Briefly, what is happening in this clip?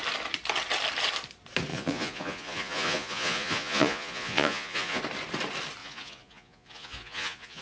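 Clear plastic zip bags crinkling and rustling as they are handled and opened, with many small clicks and clinks from the metal rhinestone charms inside and the plastic organizer drawers.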